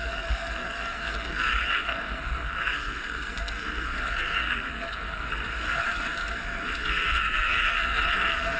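Edges scraping and carving across firm, hard-packed groomed snow on a downhill run, the hiss swelling with each turn, over a steady low wind rumble on the camera microphone.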